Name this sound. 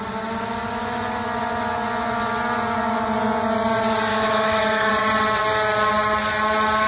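drone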